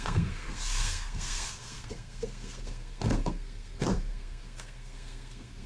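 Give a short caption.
An aluminium card briefcase being handled on a table: soft rubbing and sliding.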